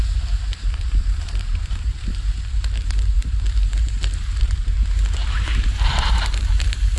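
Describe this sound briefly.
Embers crackling and popping in a small earth-pit fire under field rats roasting on a wire grill, with a steady wind rumble on the microphone.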